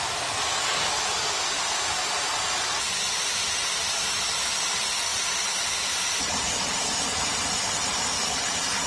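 Garden hose spraying a steady, hissing jet of water into a plastic tub, onto wood chips and manure in the bottom as the tub begins to fill.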